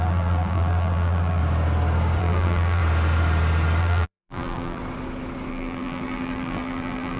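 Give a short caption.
Tractor engine running steadily under way.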